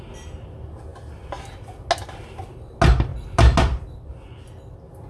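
A can of condensed milk being scraped and tapped out with a silicone spatula: a light knock about two seconds in, then a quick cluster of louder dull thunks a second later.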